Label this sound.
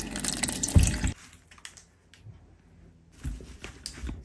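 water tap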